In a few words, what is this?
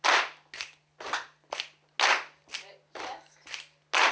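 hand clapping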